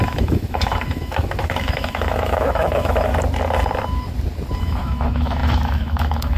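Forklift engine running with a steady low rumble while it moves a heavy trolley bus, its noise thickening for a few seconds about half a second in.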